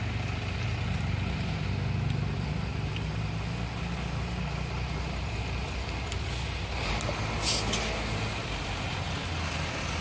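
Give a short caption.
Street traffic.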